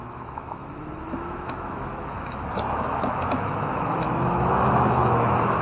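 Road traffic heard from a moving bicycle: the engines and tyres of cars close alongside, with faint rising engine tones as they pull forward. A rushing noise grows clearly louder about three seconds in.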